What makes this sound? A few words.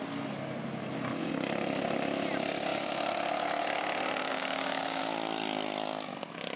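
lawn mower engine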